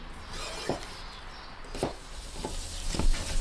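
Food-preparation handling sounds: a knife working raw meat on a wooden board and a spoon stirring meat and potatoes in a glass bowl, heard as a handful of separate knocks and scrapes about a second apart.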